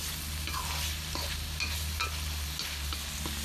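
Fried tofu and minced pork sizzling in a non-stick wok while a spatula stirs them, with a steady sizzle and irregular sharp knocks and scrapes of the spatula against the pan.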